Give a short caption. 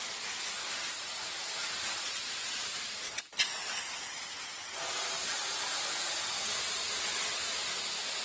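Paint spray gun hissing steadily as it sprays a clear peelable coating onto a car's paint, with two very short breaks.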